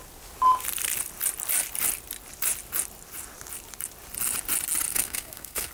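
A knife blade forced through a pine cone, its dry scales giving a run of sharp crackles and snaps, used as Foley for a knife tearing through tendons. Two short beeps sound right at the start.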